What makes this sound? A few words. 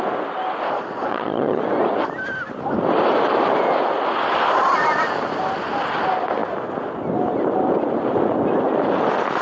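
wind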